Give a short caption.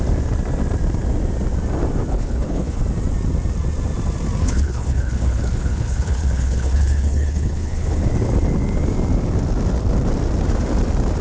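Motorcycle riding at road speed, heard from a camera mounted on the bike: a steady rush of engine, tyre and wind noise.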